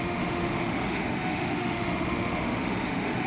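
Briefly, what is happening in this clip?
Crackling, hissing arc welding at the steel splice joint of a concrete pile, over an engine running steadily.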